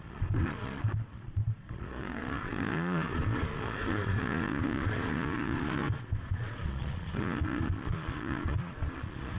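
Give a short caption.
Onboard sound of an off-road racing engine revving hard and dropping back over and over across a rutted dirt track. Frequent thumps and knocks from the bumps run through it.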